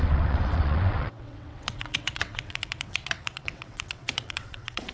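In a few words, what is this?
clicks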